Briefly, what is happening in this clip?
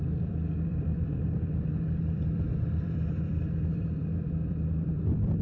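A motor vehicle's engine and road noise, heard from inside the moving vehicle: a steady low engine hum over a rumble.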